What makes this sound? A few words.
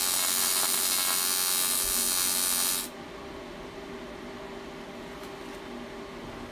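welding arc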